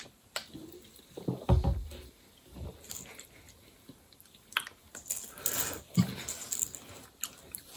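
Mostly quiet, with faint mouth sounds of sipping and swallowing soda from a plastic bottle. There is a soft low thump about one and a half seconds in, and a few light knocks and rustles later.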